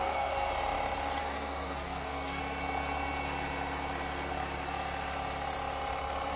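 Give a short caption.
Electric Align T-REX 450 model helicopter in flight: a steady high whine from its motor and gearing over the whir of the rotor.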